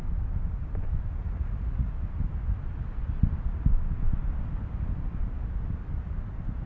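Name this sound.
rocket launch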